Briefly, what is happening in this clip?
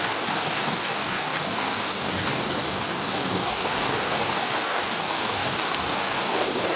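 Hailstorm: hail and rain falling steadily on the street and parked cars, with water and slush rushing down the road.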